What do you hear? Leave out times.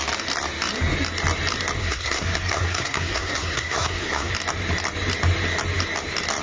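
Electric hand mixer running steadily, its beaters whisking batter and clattering rapidly against the sides of a bowl.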